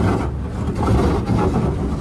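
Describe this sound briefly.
Boat engine running under way, with wind and water noise on the microphone.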